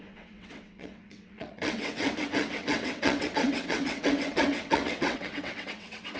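Flush-cut saw cutting a wooden piece flush with the rim of a cardboard Pringles can, in quick back-and-forth strokes that start about one and a half seconds in.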